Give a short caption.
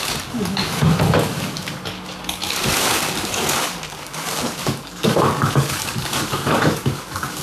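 Irregular knocks, clatter and rustling as wooden legs are handled and fitted into a baby changing-table tray during assembly.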